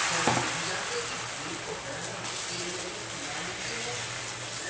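Cornflour-and-maida batter sizzling on a hot griddle just after being poured, the hiss slowly fading.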